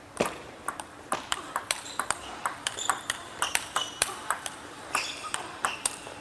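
Table tennis rally: the ball clicks sharply and irregularly off the rubber paddles and the JOOLA table in quick alternation. It starts under half a second in and stops shortly before the end.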